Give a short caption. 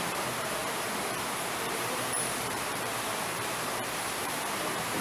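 Steady background hiss of room noise.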